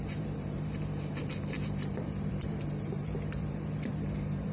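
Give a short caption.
Steady low hum, with faint scattered ticks and scrapes of a metal scraper prying under a surface-mount chip while a soldering iron melts its pins, lifting the chip off a PS4 power-supply board to test whether it is the part causing a short.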